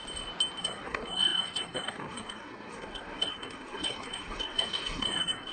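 A small metal bell jingling with each step of a walking hiker, a bear bell of the kind carried on Hokkaido trails, ringing in short irregular chimes about twice a second.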